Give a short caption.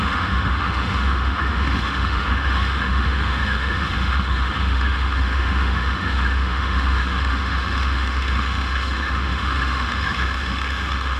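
Garden pulling tractor's engine running steadily under load as it pulls down the track, heard close up from the driver's seat.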